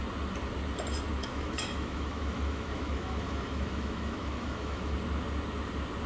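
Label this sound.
machine hum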